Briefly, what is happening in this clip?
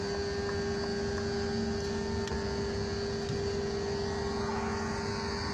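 Articulated lorry's diesel engine running close by as it moves slowly, heard as a steady, loud drone with a constant hum.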